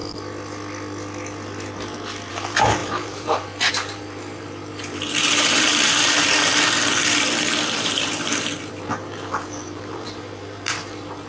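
Satin and interfacing fabric pieces rustling as they are handled on a table, loudest for about three and a half seconds midway, with a sharp tap about two and a half seconds in and a steady low hum underneath.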